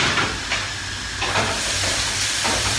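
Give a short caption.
Vegetables sizzling in a frying pan, stirred with a utensil that taps and scrapes against the pan now and then.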